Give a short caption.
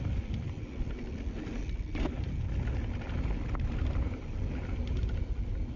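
Mountain bike descending a rough downhill trail: tyres rolling over dirt and rocks under a heavy low rumble.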